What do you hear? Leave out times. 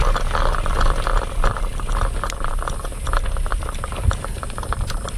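A bicycle rattling over a rough road, a dense clatter of clicks with wind rumbling on the microphone.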